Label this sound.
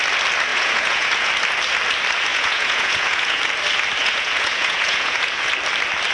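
audience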